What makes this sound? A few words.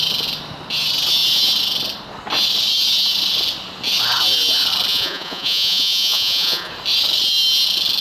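insect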